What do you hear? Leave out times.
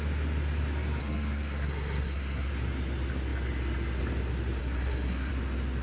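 Oil tanker truck's engine running under way with tyre and road noise, heard from inside the cab.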